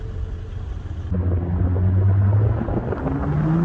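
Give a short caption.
BMW M2's N55 turbocharged straight-six engine driving the car along.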